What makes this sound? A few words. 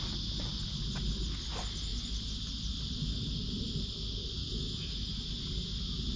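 insects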